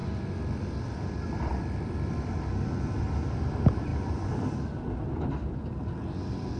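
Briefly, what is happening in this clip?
Automated side-loader garbage truck's diesel engine running as its arm picks up and empties a trash cart.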